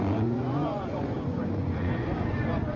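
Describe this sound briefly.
Suzuki SV650S V-twin engine revving up and dropping back over and over as the motorcycle is ridden hard through tight turns.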